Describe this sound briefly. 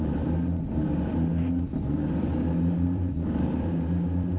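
Straight-piped Cummins diesel of a Kenworth C500 winch truck pulling up through the gears.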